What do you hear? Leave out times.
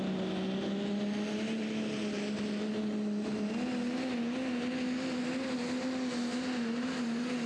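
Pro stock diesel pickup pulling a sled.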